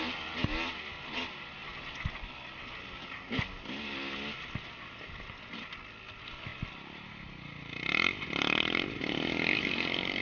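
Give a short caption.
Two-stroke engine of a KTM 300 dirt bike being ridden along a trail, revving up and down constantly as the throttle is worked, under a layer of rushing wind noise.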